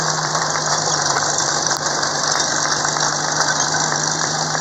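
A tracked armoured vehicle driving past: a steady engine drone under the dense rattling clatter of its steel tracks and running gear.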